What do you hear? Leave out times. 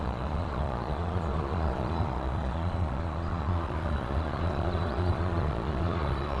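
Twin-engine jet airliner landing.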